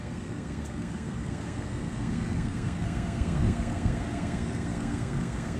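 Steady low rumble with a hiss above it, slowly growing louder, with a couple of faint knocks about three and a half to four seconds in.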